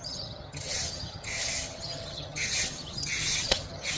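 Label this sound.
rustling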